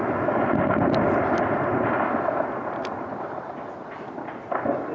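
Gunfire from an armed clash: a few sharp shots over a rolling, echoing rumble that fades away, then another burst of shots near the end.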